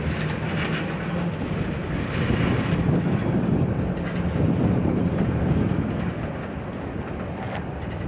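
A train rolling past, with a steady rumble of wheels on rail and occasional wheel clicks.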